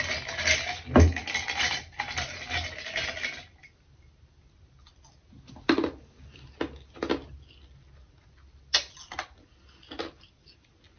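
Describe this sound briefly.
A glass mug packed with ice, handled and drunk from through a plastic straw.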